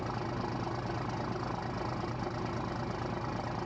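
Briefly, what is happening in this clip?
Straight-piped 1997 12-valve Cummins 5.9 L inline-six diesel cold-starting after three days sitting in freezing weather.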